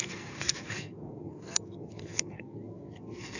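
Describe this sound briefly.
Plastic wrappers of a handful of Cadbury Dairy Milk mini chocolate bars crinkling as they are scooped up and shuffled in the hands. There are three bursts of crinkling.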